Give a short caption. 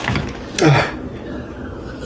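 A man blowing his nose into a paper napkin.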